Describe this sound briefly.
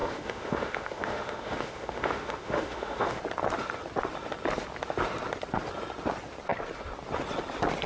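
Hiker's footsteps crunching on a dry, leaf-strewn dirt trail at a steady walking pace.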